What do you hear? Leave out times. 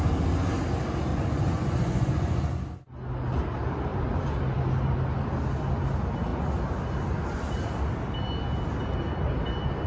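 Tri-Rail diesel locomotive rumbling past with a steady low engine drone.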